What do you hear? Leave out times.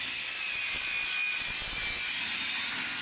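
Handheld electric circular saw starting up and cutting a long straight line through a plywood sheet. It starts abruptly and runs steadily, with a high whine that wavers in pitch as the blade bites into the wood.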